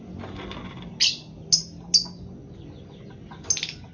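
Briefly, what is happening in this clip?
Lovebirds chirping: short, sharp, high-pitched calls scattered throughout.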